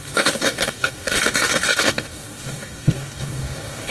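Plastic soda bottle with white powder inside being shaken and tilted by hand: bursts of dry, crackly rattling for the first two seconds or so, then a single knock about three seconds in.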